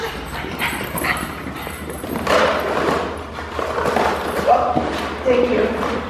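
A pug rummaging with her nose in an open suitcase while searching for a hidden scent, with short noisy bursts of sniffing and handling. People talk quietly in the background.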